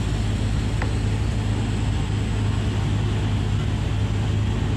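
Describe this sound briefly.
Steady machine hum with a strong low buzz and a broad hiss from the TIG welding setup and a fan running beside the welder, while the torch welds a steel pipe joint.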